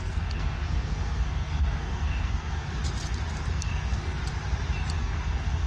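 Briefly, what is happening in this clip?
Steady low background rumble outdoors.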